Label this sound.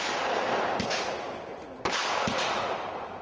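fireworks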